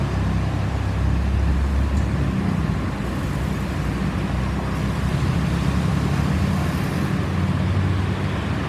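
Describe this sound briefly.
Low, steady rumble of a jet airliner passing high overhead.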